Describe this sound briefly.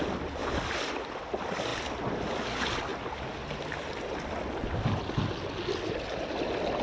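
Shallow, fast-running river water over stones, with repeated splashes of someone wading through it and wind buffeting the microphone.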